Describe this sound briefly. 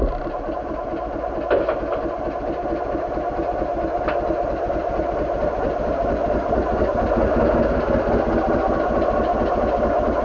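Motorcycle engine idling steadily.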